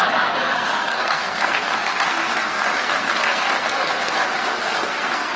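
Audience applause that breaks out all at once and tapers off slowly.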